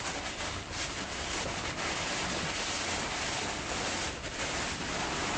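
Crinkly rustling of tissue paper and plastic wrapping being pulled open by hand, in uneven bursts that are loudest in the middle.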